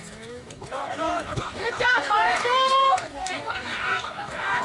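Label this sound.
shouting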